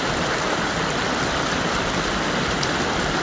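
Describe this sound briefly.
A rocky woodland brook running over and between stones: a steady rush of water.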